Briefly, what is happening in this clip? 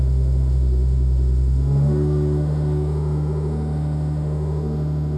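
Nissan 370Z's 3.7-litre V6 engine running while driving, heard from inside the cabin as the six-speed manual is clutched and shifted.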